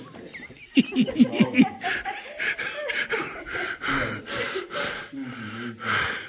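A person laughing in a quick run of short bursts about a second in, followed by breathy exhalations and a few low murmured sounds.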